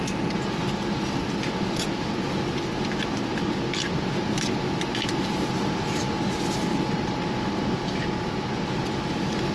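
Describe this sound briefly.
Steady rumble with a constant hum inside an air-conditioned sleeper coach of the Howrah Rajdhani Express, with scattered light clicks.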